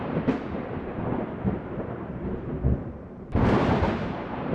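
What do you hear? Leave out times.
Thunder during a lightning storm.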